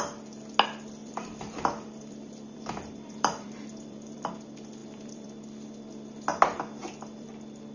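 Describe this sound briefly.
Wooden spoon stirring and scooping chicken stew in an enamel pan and serving it onto a ceramic plate.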